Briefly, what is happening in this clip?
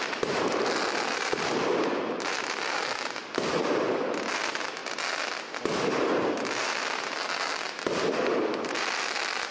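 Firework cake display firing a dense, continuous barrage of shots and bursts.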